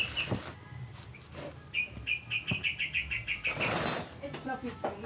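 A small bird chirping: a short call at the start, then a quick trill of about eight chirps a second lasting nearly two seconds. A few light metallic clicks and a brief hiss come through around it.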